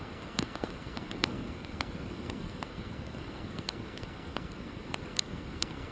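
Sticks burning in a small metal Firebox stove, crackling with irregular sharp pops and snaps over a low hiss. The pops begin about half a second in; the loudest comes near the end.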